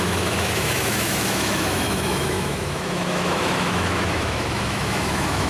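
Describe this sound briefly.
Two-car DB Class 642 Desiro diesel multiple unit passing close by.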